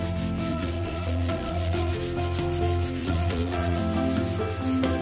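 Hand-held sanding pad rubbed back and forth over dry stencilled plaster on a wall, smoothing the raised plaster ornaments.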